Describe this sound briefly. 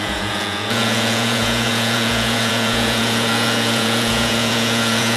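Petrol backpack leaf blower running steadily at high throttle, its engine drone mixed with the rush of air as it blows dust out of the shed.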